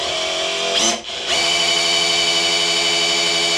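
Power drill spinning the oil pump of an LT1 small-block V8 to prime the oil system and lifters, with a steady motor whine. The whine breaks off briefly about a second in, then runs on steadily.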